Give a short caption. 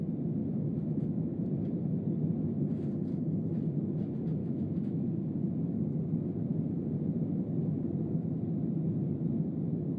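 Steady cabin noise inside a jet airliner climbing out: the low, even rumble of the turbofan engines and rushing air, unbroken and constant in level.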